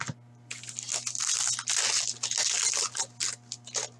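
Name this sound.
card pack wrapper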